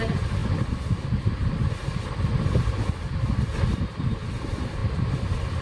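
A loud low rumble whose level rises and falls unevenly throughout.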